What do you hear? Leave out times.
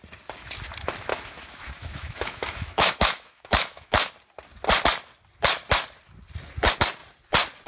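Rapid pistol fire from an Open-division race gun during a timed stage, shots mostly in quick pairs with short gaps between strings.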